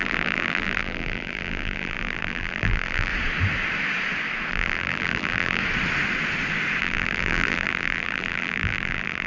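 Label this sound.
river rapids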